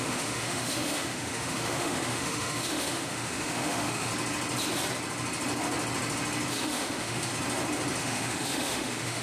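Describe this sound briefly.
Paper straw making machine running steadily.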